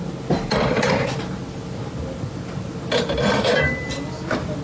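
Ceramic plate and kitchenware being handled on a stovetop: a couple of sharp clinks and knocks about a second in as the plate is set down, then a shorter rattle of handling a few seconds later and one last click.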